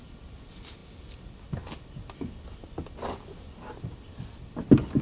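Handling noises on the top of a console stereo cabinet: papers and loose items being moved about by a gloved hand, with scattered light taps and knocks and a louder thump about five seconds in.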